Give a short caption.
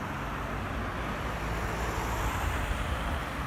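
City street traffic: a steady rumble of road traffic with cars passing one after another.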